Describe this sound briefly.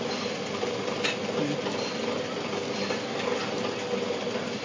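Street-stall cooking at a pan: a steady sizzle of frying, with a few sharp clinks of a metal utensil against the pan.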